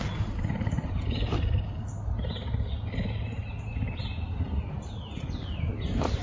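Cougar purring as it is stroked: a steady, pulsing low rumble close to the cat's body, growing louder near the end. Birds chirp faintly in the background.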